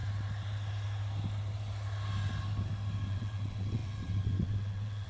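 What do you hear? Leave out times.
Yanmar AW82V combine harvester running in a rice field.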